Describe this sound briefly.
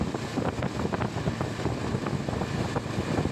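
Steady wind rushing over the microphone of a Yezdi Adventure motorcycle ridden at about 50–80 km/h on a wet road, with engine and tyre noise blended underneath.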